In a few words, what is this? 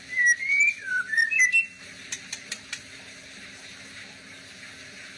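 songbird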